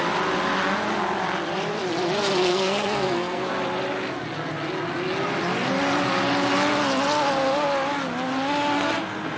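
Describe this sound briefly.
Several midget race car engines running at racing speed on a dirt oval, their engine notes rising and falling as the cars pass and circle the track.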